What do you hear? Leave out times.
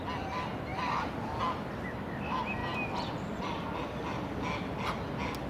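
Geese honking repeatedly in short calls, with higher calls of other birds mixed in, over a steady low background noise.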